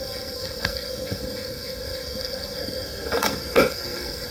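A plastic ballpoint pen being picked up and handled on the table: two sharp clicks about half a second apart, over faint room hiss.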